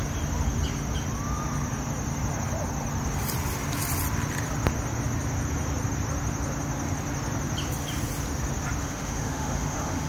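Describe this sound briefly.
Outdoor crowd ambience: a low rumbling murmur with a few faint scattered voices, under a steady high-pitched insect drone.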